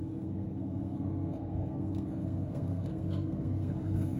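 Boat engine running steadily, an even low hum with no change in pitch, with a few faint knocks from a trap line being hauled up by hand.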